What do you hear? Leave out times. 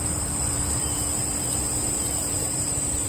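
Steady, high-pitched insect chorus, with a few faint sharp clicks scattered through it.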